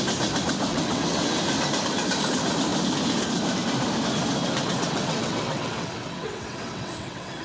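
Freight train cars (boxcars, then a tank car) rolling past close by: a loud steady rumble of steel wheels on rail with rapid clickety-clack clicking. The noise falls away over the last couple of seconds as the end of the train passes.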